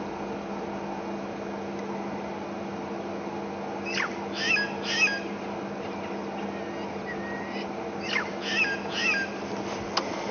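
Wild birds calling in two short bouts of quick, falling whistled notes, about four seconds in and again about eight seconds in, over a steady low hum. A brief low rumble comes just before the end.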